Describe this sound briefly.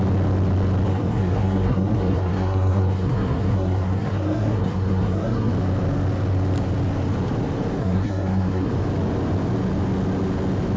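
Cessna 208B Grand Caravan's single PT6A turboprop and propeller at takeoff and climb power, heard inside the cockpit: a loud, steady drone with a deep hum.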